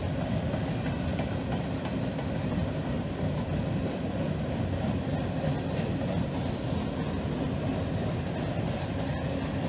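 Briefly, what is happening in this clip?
Empty freight flatcars rolling steadily past: the continuous noise of steel wheels running on the rails.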